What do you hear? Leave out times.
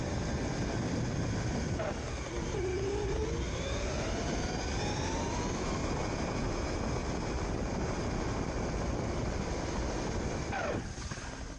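Radio-controlled Tamiya G6-01 truck's electric motor and gears whining close to the onboard microphone, the pitch rising and falling with the throttle several times, over a low rumble of tyres on concrete.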